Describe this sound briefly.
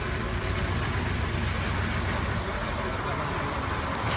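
A heavy truck's engine running under load as the truck wades through a fast river, with rushing, splashing water.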